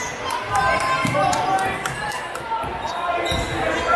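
Basketball bouncing on a hardwood gym floor, a few irregular thumps, with voices chattering in the background.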